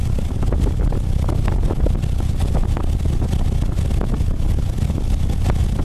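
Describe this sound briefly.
Motorcycle engine running at a steady cruising speed with a constant low note, mixed with wind rushing over the microphone.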